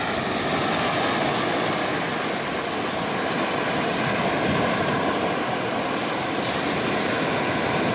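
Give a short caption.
Black Sea surf breaking and washing up a sandy beach, a steady rush of small waves.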